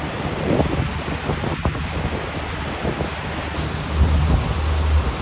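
Steady rushing noise of wind and water from a moving boat, with wind buffeting the microphone in an uneven low rumble.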